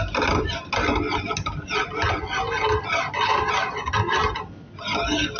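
Wire whisk stirring a liquid milk-and-agar pudding mixture in a metal pot, the wires swishing and scraping against the pot. The stirring breaks off briefly a little before four and a half seconds in.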